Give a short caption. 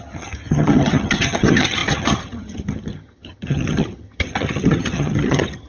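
Hard plastic Hot Wheels Mario Kart track pieces being handled, knocking and clattering irregularly against each other and the wooden floor, with some rustling.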